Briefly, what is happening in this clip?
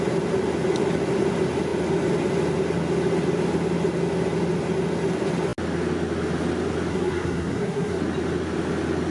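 Cabin noise of a Bombardier Q400 (Dash 8-400) turboprop in flight: a steady drone from its Pratt & Whitney PW150A engines and six-blade propellers, with a constant low hum underneath.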